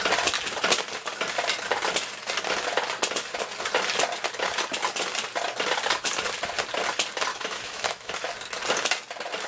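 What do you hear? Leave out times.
Steel pachinko balls clattering down through the brass pins of a 1975 Sankyo pachinko machine, a dense, continuous run of metallic clicks and clinks.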